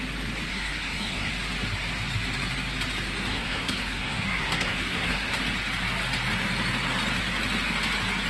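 OO gauge model train running on track: the locomotive's motor and the tank wagons' wheels make a steady whirring rumble that grows slightly louder as the train approaches.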